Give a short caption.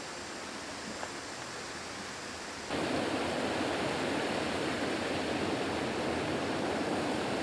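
Water pouring over a small man-made waterfall into a stream pool.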